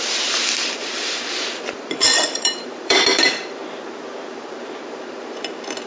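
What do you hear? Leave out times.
Metal cake server and fork clinking against a glass plate as a slice of layer cake is set down and steadied on it.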